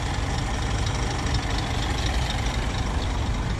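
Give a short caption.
Scania G 450 truck's 13-litre inline-six diesel idling steadily, a low rumble.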